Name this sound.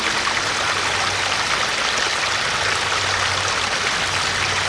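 stream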